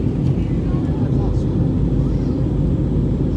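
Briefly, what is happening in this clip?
Steady low roar of an Airbus A320 in flight heard inside the cabin: engine and airflow noise that holds even throughout.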